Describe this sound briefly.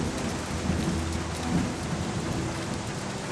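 Heavy rain pelting a car's windshield and roof in a violent thunderstorm: a dense, constant hiss of drops.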